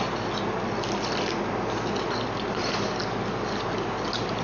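Wire whisk beating flour and water into a thick batter in a plastic bowl: soft, quiet wet squishing with faint scattered ticks of the whisk wires.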